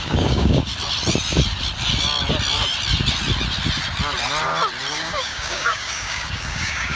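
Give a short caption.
A flock of Canada geese honking, with many short calls overlapping, over a dense high chatter from a large flock of gulls.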